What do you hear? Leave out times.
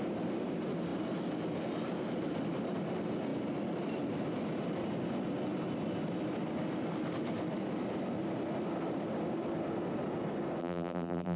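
London Underground 1962 Stock rail adhesion train running through the station on the near track.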